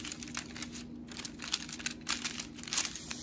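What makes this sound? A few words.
parchment paper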